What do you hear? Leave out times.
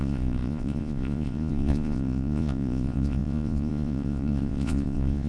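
Mountain bike ride on a gravel and dirt trail heard from a bike-borne camera: a steady low rumble of tyres and wind on the microphone.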